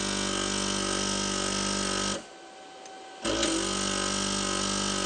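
Hakko FR400 desoldering station's vacuum pump running in two triggered bursts, a steady pitched hum that stops about two and a half seconds in and starts again about a second later. The pump engages on the trigger now that the heater is at its 750°F set point, showing the unit works.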